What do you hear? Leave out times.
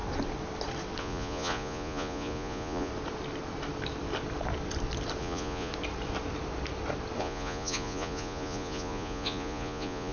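Close-up eating sounds: a person biting and chewing crisp raw vegetables dipped in chilli dip.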